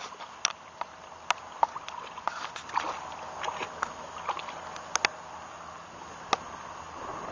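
A wolf at the lake edge lapping and wading in the water, with irregular splashes and sloshing that get busier near the end.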